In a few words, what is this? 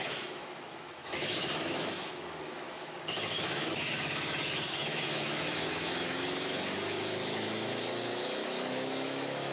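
truck engine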